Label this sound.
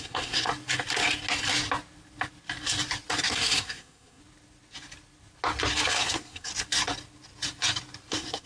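paper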